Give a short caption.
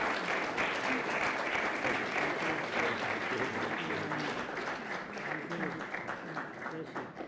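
Audience applauding: a loud burst of clapping that starts at once and holds steady.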